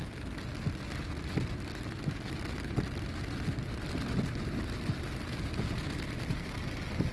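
Heavy rain drumming on the car's roof and windshield, heard from inside the cabin as a dense, steady patter of drops over a low road rumble.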